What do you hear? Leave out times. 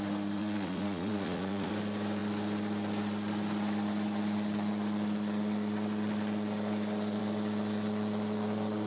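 Floatplane's propeller engine heard from inside the cabin.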